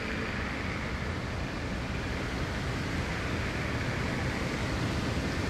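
Heavy rain with strong wind: a steady, even hiss over a low rumble.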